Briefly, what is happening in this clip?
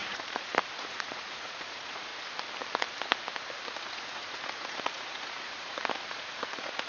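Steady rain falling through woodland onto leaves and puddled ground. Close drops tick sharply here and there.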